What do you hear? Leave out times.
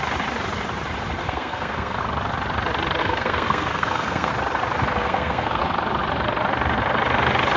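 Coast Guard MH-65 Dolphin helicopter flying low overhead.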